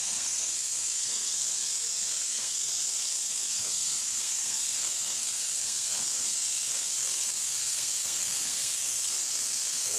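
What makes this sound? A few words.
steam locomotive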